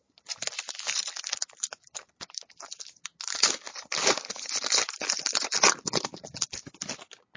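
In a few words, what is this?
card pack wrapper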